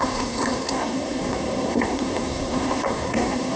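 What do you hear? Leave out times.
A screwdriver and metal parts clicking and ticking as a bracket is screwed onto the ball nut of a ball screw, about ten sharp clicks at irregular intervals over a low steady hum.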